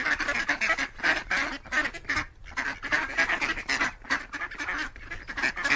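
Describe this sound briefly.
A large flock of domestic ducks quacking.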